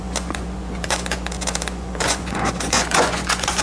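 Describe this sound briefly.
Black Sharpie marker drawing short tooth lines on an inflated latex balloon: scattered light ticks and scratches of the pen tip and fingers on the rubber, over a steady low hum.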